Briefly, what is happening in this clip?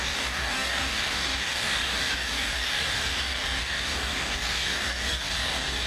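Helicopter in level flight heard from a camera mounted outside the aircraft: steady, loud rotor and engine noise with a deep low rumble and wind rushing over the microphone.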